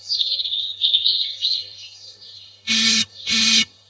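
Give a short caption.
Dawn chorus of songbirds singing and chirping without a break.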